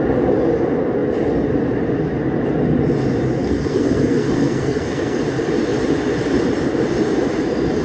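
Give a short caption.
Seoul Line 4 subway train (set 464, one of the line's Alstom-equipped dual-voltage trains) running through a tunnel, heard from inside the car: a steady, loud rumble of wheels on rail echoing off the tunnel walls.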